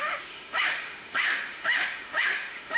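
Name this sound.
guan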